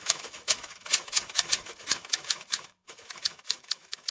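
Typewriter key clicks, fast and irregular at about five or six a second, with one short break about three quarters of the way through.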